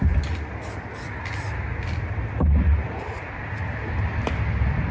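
Spray paint can set down on the wooden painting board with a sharp knock, then a duller thump about two and a half seconds in, over a steady faint hiss.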